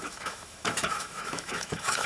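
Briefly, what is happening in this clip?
Handling noise.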